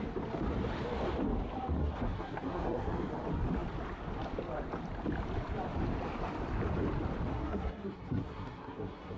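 Sea water sloshing and splashing around a sit-on-top kayak as it is paddled through choppy water, with wind buffeting the microphone.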